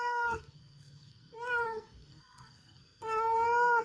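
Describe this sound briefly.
A mother cat meowing over and over to call her kittens. The first calls are short and come at an even pace.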